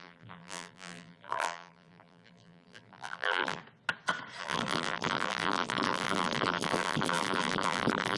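Salad spinner spinning wet spaghetti squash strands: a fast, continuous rattle of clicks from its spinning mechanism starts about five seconds in, after a few light knocks.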